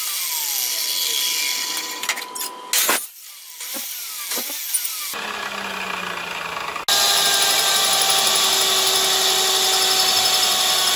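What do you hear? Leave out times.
Abrasive cut-off saw cutting square steel tubing, with a sharp knock or two as the tube is handled.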